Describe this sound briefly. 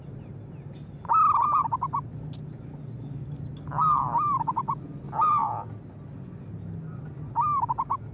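Zebra dove (perkutut) calling.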